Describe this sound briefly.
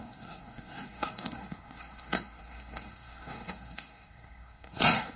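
Packing tape being cut and torn open on a cardboard delivery box with a box cutter, with scattered clicks and handling knocks.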